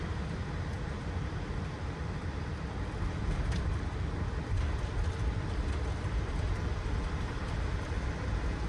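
Boeing 747-400 flight deck on the landing rollout: a steady low rumble from the engines in reverse thrust and the wheels on the runway, a little louder from about three to five seconds in.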